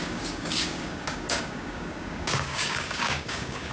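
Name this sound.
handling noise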